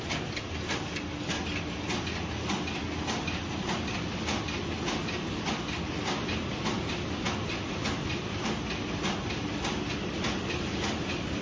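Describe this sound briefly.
Defective-diaper separation machinery running: a steady mechanical drone with a hum and a dense, irregular run of clicks and rattles.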